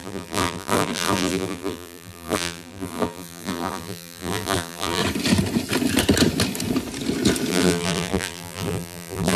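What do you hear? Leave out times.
Wooden Brio toy trains and track pieces clattering, with irregular clicks and knocks of wood on wood.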